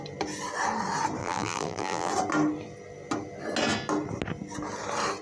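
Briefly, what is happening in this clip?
A spatula scraping and stirring round the bottom and sides of a metal pan of hot milk being reduced and thickened, in uneven strokes, with a few sharp knocks of the spatula against the pan.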